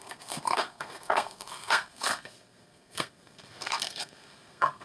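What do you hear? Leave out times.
A Matchbox blister card, plastic bubble and cardboard backing, being torn open by hand: a run of irregular snaps, crackles and tearing sounds.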